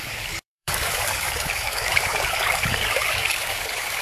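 Muddy flash-flood water rushing in a shallow sheet over sandy ground, a steady gurgling wash. It breaks off for a moment about half a second in, then comes back a little louder.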